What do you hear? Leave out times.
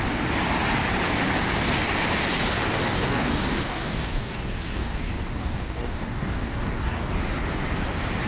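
Sea waves breaking and washing up a sandy shore, swelling louder in several surges, with wind buffeting the microphone.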